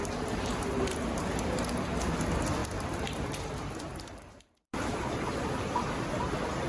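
Rain falling steadily, with sharp drops and drips close by, most of them in the first half. The sound cuts out briefly about four and a half seconds in, then the steady rain resumes.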